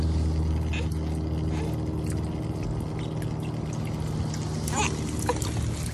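Water from a homemade rock-topped fountain pouring and trickling down wooden slats, with scattered drips and splashes. A low steady hum fades out over the first few seconds.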